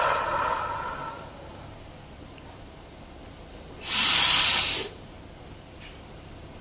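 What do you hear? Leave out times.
A woman taking slow, deep breaths in a paced breathing exercise.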